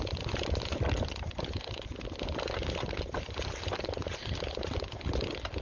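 Mountain bike rolling along a dirt trail: tyres crunching and crackling over the ground in an uneven stream, with wind rumbling on the microphone.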